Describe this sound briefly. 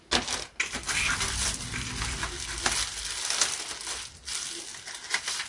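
Packing material crinkling and rustling as a plate is unwrapped from its box.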